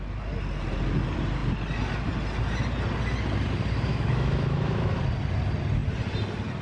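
Road traffic passing close by: a small pickup truck and then motor scooters and motorcycles go past with their engines running, the engine hum growing louder toward the middle and breaking off abruptly near the end.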